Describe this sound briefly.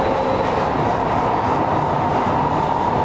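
Kyoto Municipal Subway Tozai Line 50 series train running at a steady speed through the tunnel, heard from inside the car: even wheel-on-rail running noise with a constant hum that holds one pitch throughout.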